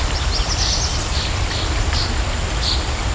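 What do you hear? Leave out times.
Outdoor ambience: birds chirping in short high calls on and off, over a steady low rumble of wind on the microphone.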